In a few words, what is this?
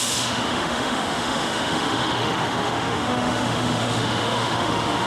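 steam locomotive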